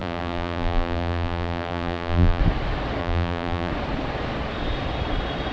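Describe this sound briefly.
Steady background rumble and hiss.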